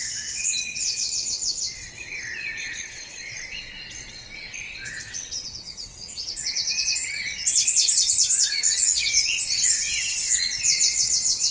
Mont-Saint-Guibert, Belgique - Birds on the early morning
Birds singing on the early morning. Spring is a lovely period for birds.
Common chaffinch, blackbird, greenfinch, european robin, and great tit.